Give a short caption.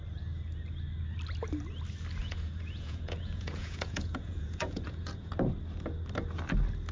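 Scattered knocks, clicks and rattles as a flounder and fishing gear are handled inside a fishing kayak, over a steady low hum.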